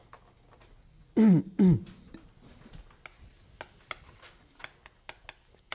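Chalk tapping and clicking against a chalkboard in a quick, irregular run of sharp clicks as writing begins. About one and a half seconds in come two short man's vocal sounds with falling pitch, the loudest thing here.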